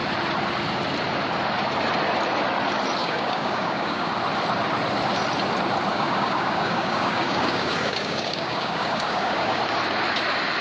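A 7¼-inch gauge miniature train running along its track, heard from a passenger car just above the wheels: a steady, even rumble of wheels on rail.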